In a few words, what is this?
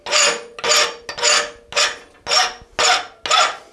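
metal file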